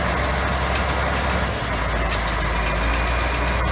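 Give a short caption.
Truck-mounted crane's diesel engine running steadily with a low hum.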